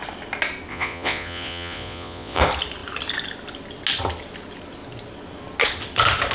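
Lemonade poured from a plastic bottle over ice in a tall glass, with a few sharp knocks of bottle against glass and countertop. Ice rattles in the glass near the end.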